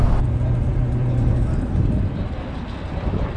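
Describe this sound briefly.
Outdoor city street sound heard while riding a kick scooter on smooth, freshly paved asphalt: steady low road and wheel noise with traffic around.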